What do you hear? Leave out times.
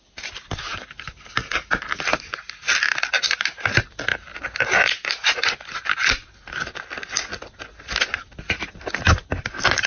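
Glossy slime being squished and stretched by hand.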